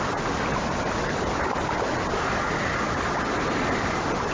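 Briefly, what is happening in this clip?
Steady, fairly quiet rush of flowing river water, with a few short knocks.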